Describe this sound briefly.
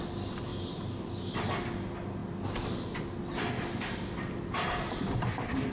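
Hoof knife paring horn from a cow's claw: scattered short scraping cuts and knocks.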